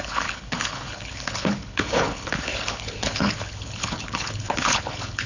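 Hands mixing raw chicken pieces in a plastic basin: irregular wet squelches.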